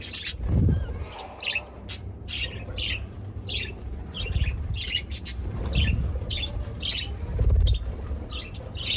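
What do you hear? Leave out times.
Budgerigars chirping: a steady run of short, high chirps and tweets, with scattered low thumps and wing flutters from birds on the feeding hand.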